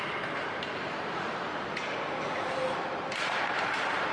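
Ice hockey play on an indoor rink: a few sharp clacks of sticks on the ice, then, a bit past halfway, a louder rush of skate blades scraping and sticks clattering as the faceoff is taken.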